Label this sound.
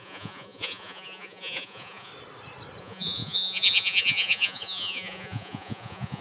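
robin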